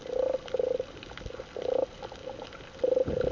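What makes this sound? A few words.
water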